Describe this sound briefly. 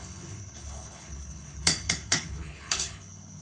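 A metal spatula clinking and scraping against a metal kadhai as the curry is stirred.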